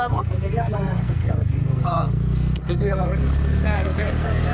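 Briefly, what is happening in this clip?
Steady low rumble of a motorcycle ride with wind on the microphone, and people's voices talking over it.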